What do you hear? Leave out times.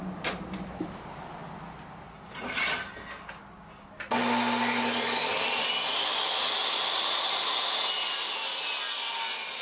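Table saw running and ripping a wooden board lengthwise along the fence.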